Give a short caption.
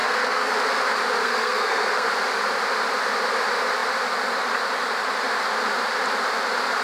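Steady, dense hum of a crowd of honey bees flying close around busy hive entrances: the sound of heavy foraging flight traffic, workers streaming in and out with pollen and nectar.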